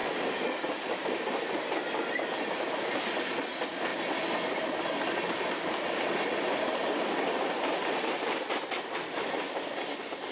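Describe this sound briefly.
Freight train's tank cars and boxcars rolling past at trackside: a steady rumble and rattle of steel wheels on rail, with scattered clicks over the rail joints and brief high-pitched wheel squeals now and then.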